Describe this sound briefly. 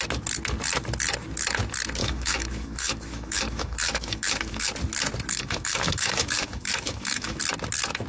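Ratchet wrench clicking in quick bursts as it turns the retaining bolt of a Ford Fiesta's crankshaft position sensor.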